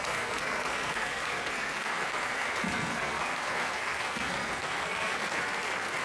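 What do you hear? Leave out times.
A large audience of about 300 people applauding in a standing ovation.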